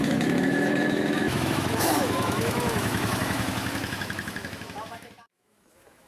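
Busy market ambience: a vehicle engine running steadily under people's voices. It fades out to near silence about five seconds in.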